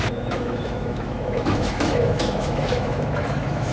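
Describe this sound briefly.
A plastic push-clip pressed into a van's plastic fender liner.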